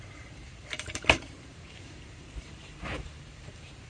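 Microphone stand's folding tripod legs being pulled out and spread: a few short clicks about a second in, one louder than the rest, and one more faint click near the end, with near silence between.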